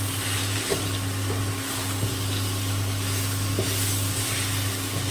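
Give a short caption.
Wooden spatula stirring a dry mix of chopped nuts, seeds, raisins and dates in a hot non-stick pan on an induction cooktop, a rustling scrape with each stroke and a few light clicks. A steady low hum runs underneath.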